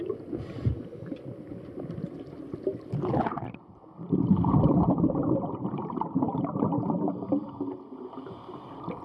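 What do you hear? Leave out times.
Underwater breathing of a scuba diver through a regulator.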